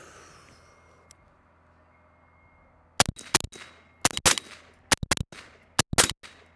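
AR-15-style rifle fired in a fast string of paired shots, starting about three seconds in. The two shots of each pair come a fraction of a second apart: predictive doubles.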